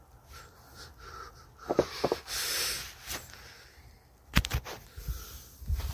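Clicks and knocks from a phone being handled, with a short breathy hiss a little over two seconds in and a low rumble near the end as the phone is swung down.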